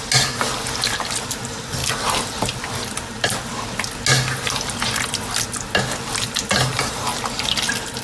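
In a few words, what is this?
stirring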